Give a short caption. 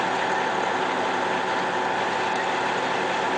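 MAZ snowplough truck's diesel engine running steadily, heard from inside the cab as a constant drone with a steady mid-pitched hum.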